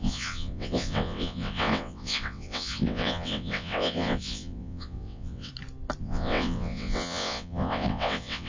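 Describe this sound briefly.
Close-miked chewing of cheesy meat-sauce lasagna: wet, sticky mouth sounds with dense, irregular clicks throughout.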